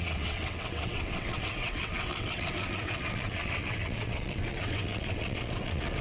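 Diesel locomotive engine working hard under power, heard from a coach window further back in its train: a loud, steady drone with a fast, even pulsing.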